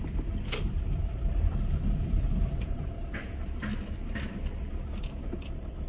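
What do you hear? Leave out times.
Low rumble inside a Volkswagen Vento's cabin as it drives over a rough, patchy road.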